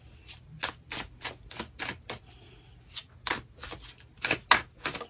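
A deck of oracle cards being shuffled by hand: a string of irregular sharp clicks and snaps, a few a second, as the cards slap against each other.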